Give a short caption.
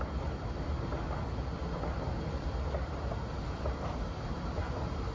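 Long subway-station escalator running: a steady mechanical rumble with a few faint clicks.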